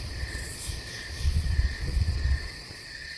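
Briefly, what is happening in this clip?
Crickets chirring steadily in an evening insect chorus.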